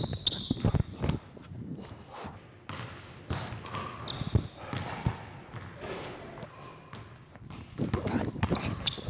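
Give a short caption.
Basketball dribbled on a hardwood gym floor: irregular sharp bounces, with short high sneaker squeaks on the wood as players cut and defend.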